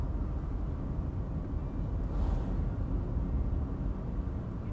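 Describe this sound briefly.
Small car driving slowly, heard from inside the cabin: a steady low rumble of engine and tyres on the road.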